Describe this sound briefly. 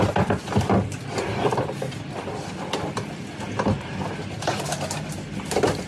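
Handling noises as a carpet-covered dual-subwoofer box is shifted and pulled out of a car's cargo area.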